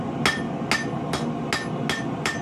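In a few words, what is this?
hammer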